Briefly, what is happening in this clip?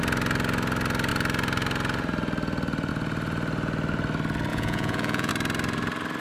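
Kubota ZT120 walk-behind tractor's single-cylinder diesel engine running hard as it drags a loaded trailer through deep mud, its engine speed rising and falling. The engine sound changes abruptly a few times.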